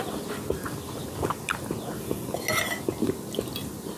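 A man eating chicken soup with a spoon: quiet chewing with scattered light clicks, and a metal spoon clinking against a plate a couple of times.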